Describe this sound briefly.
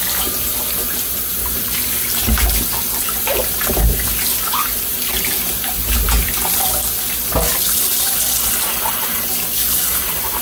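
Kitchen tap running water into a sink.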